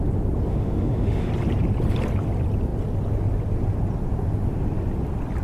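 Shallow water washing up over wet sand and draining back, with a steady low rumble underneath; the wash swells to a brighter hiss about one to two seconds in.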